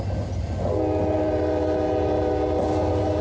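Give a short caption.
Amtrak Cascades passenger train pulling out: its multi-tone horn sounds five loud blasts, the fourth short, while the coaches roll past with clattering wheels.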